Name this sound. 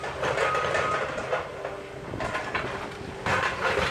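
track loader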